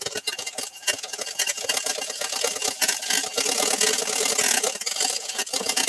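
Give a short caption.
Hand wire balloon whisk beating a creamy butter, sugar, egg-yolk and coffee batter in a plastic bowl: fast, continuous scraping and clicking of the wires against the bowl.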